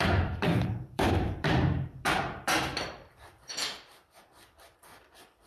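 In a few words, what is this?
hammer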